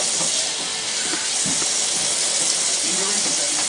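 Cold tap water running in a steady hiss into a plastic colander of freshly boiled elbow macaroni in a steel sink, rinsing the drained pasta as a hand turns it over.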